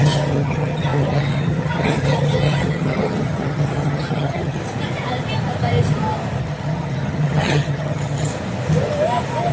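Steady low rumble of an MRT Putrajaya Line train running along elevated track, heard inside the passenger cabin, with passengers' faint chatter over it.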